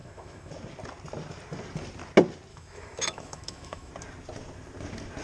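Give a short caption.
Sporadic paintball fire during a game: a few sharp single pops.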